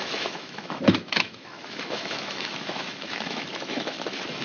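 Canvas of a TuffStuff Trailhead rooftop tent rustling as the tent is unfolded open on its trailer, with two sharp knocks a little over a second in.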